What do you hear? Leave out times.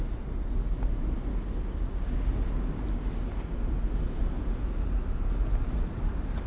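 Steady low rumble of city background noise, with a few faint clicks.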